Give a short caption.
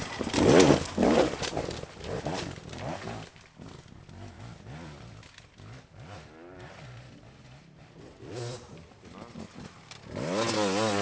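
Dirt bike engine revving in short, uneven blips.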